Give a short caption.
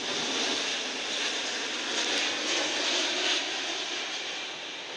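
Boeing 787 airliner on final approach for landing, its jet engines making a steady broad roar.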